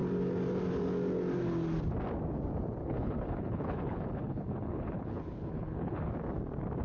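A 90 hp motorboat engine running steadily at cruising speed, with one tone sliding down near the two-second mark. From about two seconds in, the engine's tone is masked by a rough rush of wind on the microphone and water against the hull.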